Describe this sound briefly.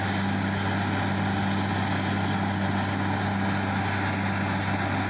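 Truck-mounted borewell drilling rig running steadily while drilling: a deep, even engine drone that holds the same pitch and loudness throughout.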